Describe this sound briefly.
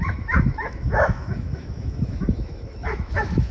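Dog barking in repeated bursts, with wind rumbling on the microphone.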